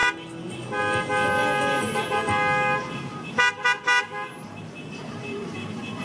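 Car horns honking: a short toot, then a long steady blast of about two seconds, then three quick toots, over the noise of a busy street.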